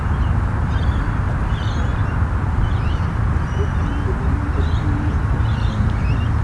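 Small birds chirping now and then in short high calls, over a steady low outdoor rumble.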